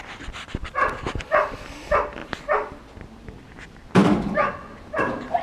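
A dog barking repeatedly: short barks about every half second, with a louder run of barks starting about three and a half seconds in.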